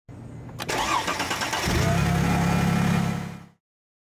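Mercedes-Benz engine cranking with a sharp click, catching after about a second, and settling into a steady idle before it cuts off suddenly near the end.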